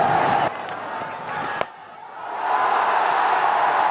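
Stadium crowd cheering, cut off abruptly less than a second in. Near the middle comes a single sharp crack of cricket bat on ball, and the crowd noise swells up again after the shot.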